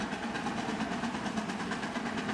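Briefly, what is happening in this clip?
1941 ALCo 2-8-2 Mikado steam locomotive no. 155 working a train on narrow-gauge track.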